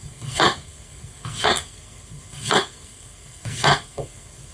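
Kitchen knife slicing through a courgette and striking the wooden chopping board, a crisp knock about once a second, four cuts with a fifth at the very end.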